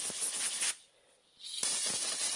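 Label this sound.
spray can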